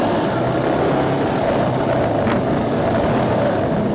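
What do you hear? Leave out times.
Motorcycle engine running steadily as it rides along a street, mixed with road and wind noise on the handlebar camera's microphone.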